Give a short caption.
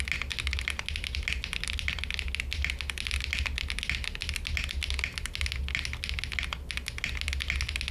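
Rapid, continuous typing on a Zoom TKL custom mechanical keyboard: a gasket-mounted build with Modern Grey switches on a polycarbonate plate, PCB foam, lubed Staebies stabilizers and GMK keycaps.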